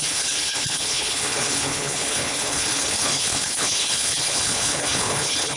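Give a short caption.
Electric angle grinder running steadily, its abrasive disc grinding against steel with a loud, high-pitched hiss and motor whine.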